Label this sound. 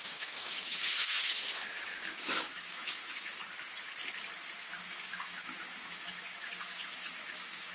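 running water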